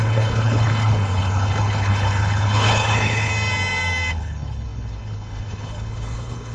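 Vehicle engines running as off-road vehicles drive through mud, a steady low drone. A vehicle horn blows once for about a second and a half near the middle, and the sound gets quieter after it stops.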